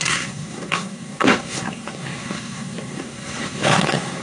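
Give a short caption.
Hands handling a plastic Lego set: faint, irregular clicks and rustles of small pieces being moved.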